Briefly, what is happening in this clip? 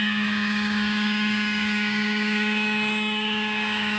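Graupner Heli-Max 60 radio-controlled model helicopter hovering, its small glow-fuel engine and rotors running at a steady high buzz.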